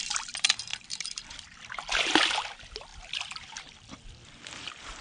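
River water splashing and sloshing in the shallows as a hooked asp is brought to hand, with one louder splash about two seconds in.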